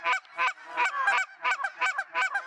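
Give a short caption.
A large flock of snow geese calling in flight overhead: a dense, continuous chorus of many overlapping short honks.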